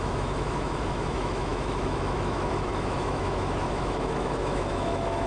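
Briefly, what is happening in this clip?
Alsthom diesel-electric locomotive's engine running with a steady rumble.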